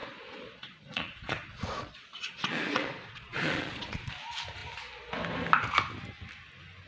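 Irregular taps, clicks and rustling as cats move about and eat on a tiled floor, with a short high squeak about six seconds in.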